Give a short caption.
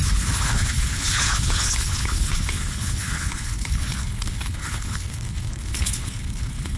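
BMX bike riding over wet stone paving: a steady low rumble of the tyres rolling.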